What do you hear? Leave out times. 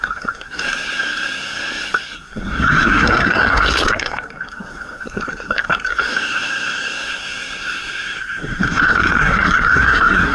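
Scuba diver breathing through a regulator underwater.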